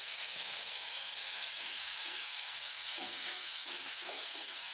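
Chopped onion, garlic and tomato sizzling in hot oil in a nonstick kadai. About three seconds in, a spatula starts stirring through them, about two strokes a second.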